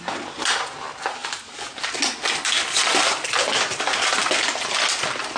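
Foil toy packet being crinkled and torn open: a rapid, irregular run of crackles and rustles.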